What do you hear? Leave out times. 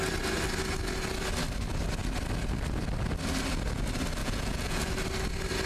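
Caterpillar 416C backhoe loader's diesel engine running steadily as the machine travels at road speed, heard loud from the operator's seat.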